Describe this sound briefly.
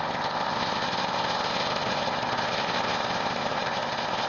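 Wilesco D24 model steam engine running steadily at full working pressure, unloaded except for a small belt-driven dynamo, with a fast even beat.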